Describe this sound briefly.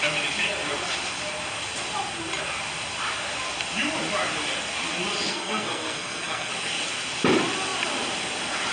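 Indistinct voices of people talking in the background over a steady hum.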